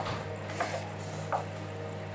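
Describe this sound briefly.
Steady low electrical hum, with a few soft, brief handling noises from a hand, felt-tip marker and paper.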